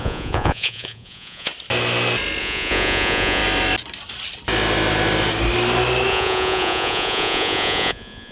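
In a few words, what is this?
grinder and welder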